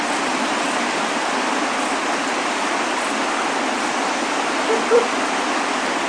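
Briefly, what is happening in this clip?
Steady rushing of a shallow river running over rapids and riffles.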